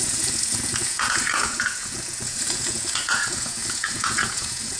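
Hot oil sizzling in a metal kadhai as boiled potatoes are stirred into it with a metal spoon, the spoon clicking and scraping against the pan several times.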